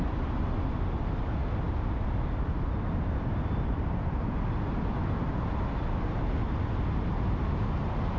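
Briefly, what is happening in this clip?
A car driving steadily along a road: continuous low rumble of engine and tyres on the road surface.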